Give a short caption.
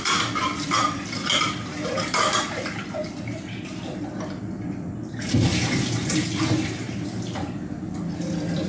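Tap water running into an aluminium pressure cooker as dal is washed and filled for cooking, with metal clatter and knocks as the pot is handled.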